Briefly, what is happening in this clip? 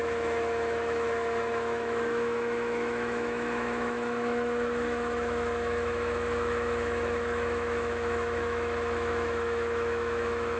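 Commercial spice pulveriser grinding dried red chillies, its electric motor and blower running: a steady hum with constant tones over an even rushing of air and powder.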